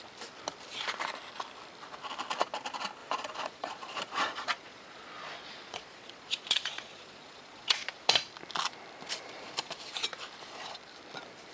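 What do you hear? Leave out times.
Clear tape being pulled off a roll, torn and pressed down by hand onto a thin Depron foam sheet to tape on an elevon hinge: a run of crackling and small clicks.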